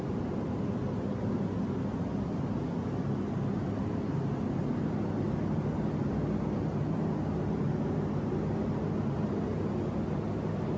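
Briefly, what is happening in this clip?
Spray booth ventilation fan running, a steady, loud rushing drone with most of its weight low down that does not change.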